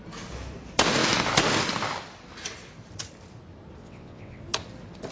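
Twelve-gauge skeet shotgun fired twice about half a second apart, a skeet double, each report ringing out with echo for about a second. A few sharp clicks follow.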